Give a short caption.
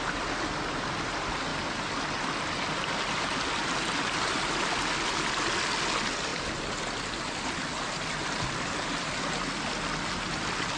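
Swollen stream in flood, water rushing steadily over stones, running high with rain and snowmelt.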